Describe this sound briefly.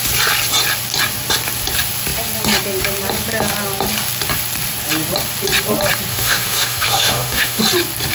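Minced garlic sizzling in melted butter in a nonstick pan, with a wooden spatula scraping and tapping against the pan as it is stirred.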